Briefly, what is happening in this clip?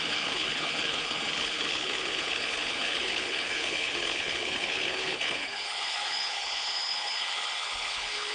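Ryobi cordless trim router running steadily, its round-over bit cutting a radius along the edge of an aluminium hydrofoil fuselage. The whine shifts in pitch several times as the cut loads and eases along the pass.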